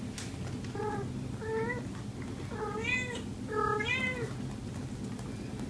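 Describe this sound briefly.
Four-week-old kittens mewing.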